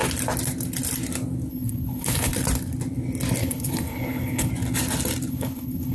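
Plastic packaging crinkling and rustling as it is handled, in a few short bouts with sharp little clicks and quiet gaps between them.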